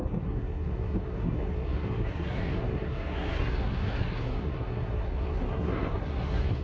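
Steady wind buffeting on the microphone over the low rumble of a moving motorbike and its tyres on the road.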